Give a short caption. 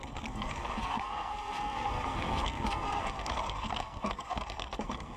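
Kona Process 134 mountain bike riding down a dry dirt trail: a steady rumble of tyres on dirt and wind on the microphone, with many small knocks and rattles from the bike as it rolls over rough ground.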